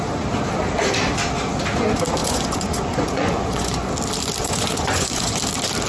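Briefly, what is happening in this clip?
Clear plastic pastry bag crinkling in the hands, a few short rustles scattered through, over a steady murmur of café background chatter.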